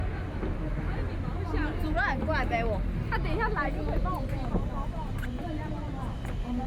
內湖區湖濱里, Taipei City - Walk in the park
Walk in the park, Walking along the lakeTraffic Sound